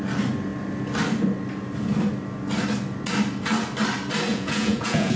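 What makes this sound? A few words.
knocking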